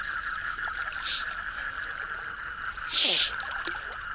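Water splashing once, briefly, about three seconds in, as someone wades through a river in the dark. Under it runs a steady high-pitched drone.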